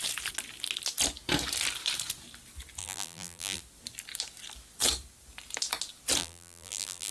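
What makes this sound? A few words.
slime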